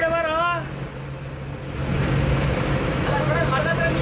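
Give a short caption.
A bus engine's steady low hum and road noise, heard from inside the driver's cabin, with voices talking over it now and then.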